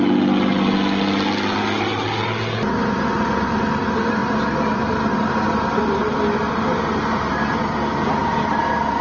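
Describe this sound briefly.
Eight-wheeled armored vehicles driving past, their diesel engines running and changing pitch over tyre and road noise, mostly a column of US Army Stryker vehicles.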